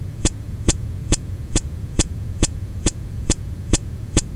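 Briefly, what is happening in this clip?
A single sharp click.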